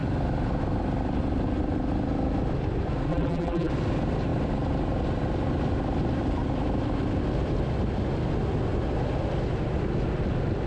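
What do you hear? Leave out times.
Royal Enfield Meteor 350's single-cylinder exhaust running steadily as the motorcycle cruises down the road.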